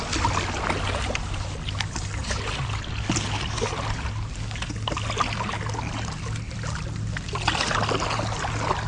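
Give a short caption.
Kayak paddle strokes in water, with a steady low hum throughout.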